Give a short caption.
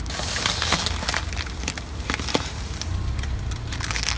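A car tyre rolls slowly over a block of floral foam stuck with wooden skewers, and the skewers crack and snap under the wheel over a steady low rumble from the car.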